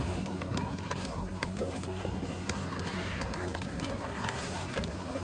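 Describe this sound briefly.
A boat engine idling with a steady low hum, with a few faint clicks over it.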